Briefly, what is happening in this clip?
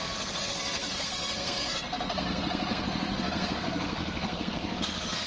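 Homemade engine-driven circular sawmill running steadily, its large blade ripping a long hardwood slab lengthwise.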